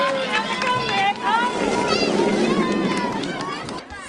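Crowd of schoolchildren shouting and cheering, with some clapping, as racers pass along the course. The many high voices overlap and swell into a dense crowd noise about halfway through.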